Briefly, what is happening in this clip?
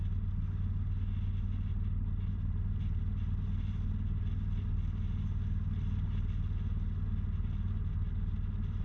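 Motorcycle engine running steadily at cruising speed, a deep even drone with a rush of wind over it.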